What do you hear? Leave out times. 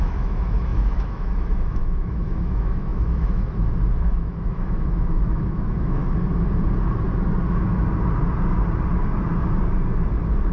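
Steady low rumble of a car driving along city roads.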